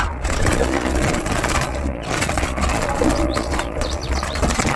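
Rattling and scuffling of a gloved hand working inside a wire budgie cage, with a few short budgie chirps.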